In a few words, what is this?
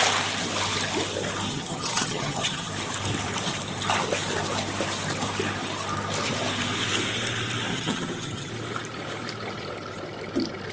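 splash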